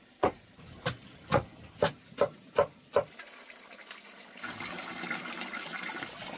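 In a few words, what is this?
food mixing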